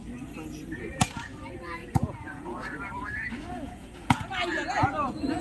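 A volleyball struck by hand four times in a rally, sharp slaps spaced unevenly, the first two the loudest, over scattered shouts and chatter of players and spectators.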